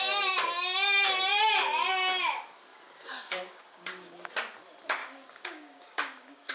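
A high, wavering voice for about three seconds, then a steady run of hand claps, about two a second, with faint voice sounds between them.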